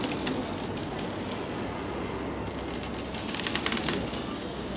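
Steady outdoor background noise with bursts of rapid clicking or rattling, densest about three to four seconds in.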